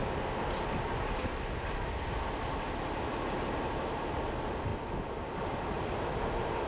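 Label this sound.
heavy machinery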